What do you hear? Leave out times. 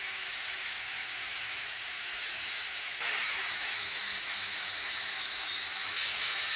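Angle grinder grinding metal.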